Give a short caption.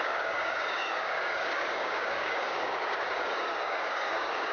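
Amtrak passenger cars passing close at speed.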